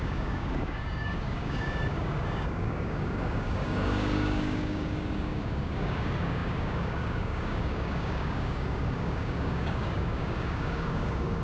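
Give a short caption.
Road traffic noise.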